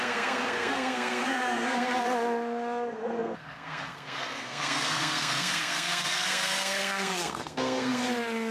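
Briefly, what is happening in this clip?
Rally cars driven flat out one after another on a tarmac special stage: the engines rev hard, pitch climbing through each gear and dropping at every upshift.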